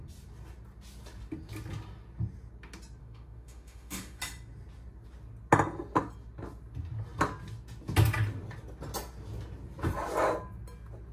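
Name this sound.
household objects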